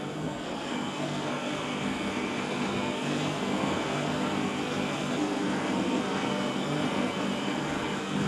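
Steady, loud mechanical whirring noise with a low hum underneath, unchanging throughout, of the kind a ventilation fan or blower makes.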